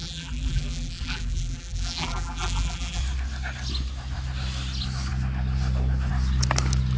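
Young boxer dogs panting as they play-wrestle, over a steady low hum.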